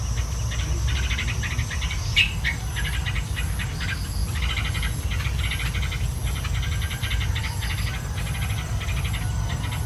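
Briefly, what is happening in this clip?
Natural ambience among trees.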